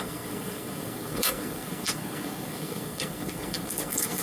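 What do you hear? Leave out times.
A few sharp, irregular clicks from fingers picking at and peeling the stiff plastic film off a printed tattoo transfer sheet.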